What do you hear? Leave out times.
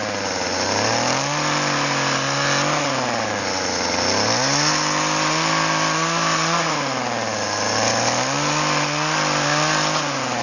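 Echo two-stroke carving chainsaw running at high revs while carving beech wood.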